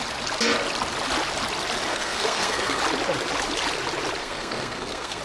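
Water running fast through a narrow channel off a flooded rice paddy, a steady rushing and trickling. About half a second in there is a single sharp knock, the loudest thing heard.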